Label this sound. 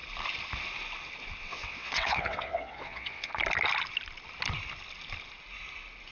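ocean waves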